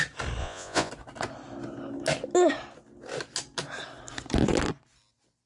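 Clicks, taps and rustling of a plastic DVD case and disc being handled. A short pitched squeak comes about two and a half seconds in, and a loud burst of noise about four and a half seconds in, after which the sound cuts off abruptly to dead silence.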